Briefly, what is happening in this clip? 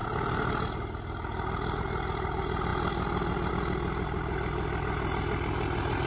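Class 37 diesel locomotive with an English Electric V12 engine, running under power as it approaches and passes. It gets steadily louder to a peak past the camera.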